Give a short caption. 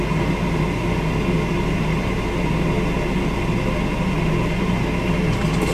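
Steady machine hum and hiss from workbench equipment.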